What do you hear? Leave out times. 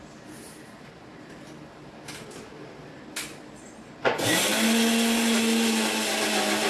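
A few light clicks and knocks.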